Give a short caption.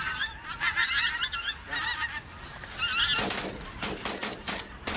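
A large flock of wild geese flying and calling, a dense unbroken honking chorus.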